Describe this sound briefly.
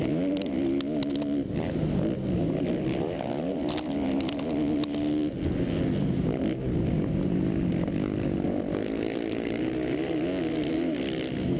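Motocross race bike's engine, recorded on board, running hard with its pitch rising and falling over and over as the rider opens and closes the throttle, over a steady rush of wind and dirt noise.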